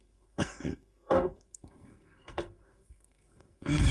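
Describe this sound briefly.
A woman clearing her throat with a few short soft sounds.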